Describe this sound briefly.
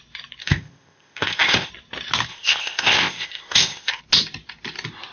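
Metal parts of an AR-type rifle clicking and clacking as it is reassembled, with a string of about seven or eight separate sharp clacks.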